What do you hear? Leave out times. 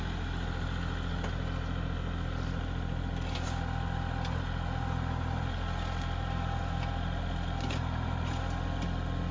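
Kubota L3901 compact tractor's three-cylinder diesel engine running steadily while it works the front-loader grapple.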